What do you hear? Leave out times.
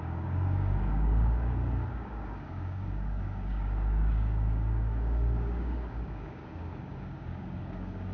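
Wind buffeting the microphone.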